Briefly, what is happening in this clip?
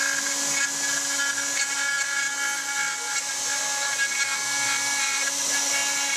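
Joe's 4x4 CNC router running, its spindle spinning an eighth-inch cutter that carves a three-dimensional relief into pine: a steady whine with a hiss of cutting over it, rising and falling slightly as the cutter moves.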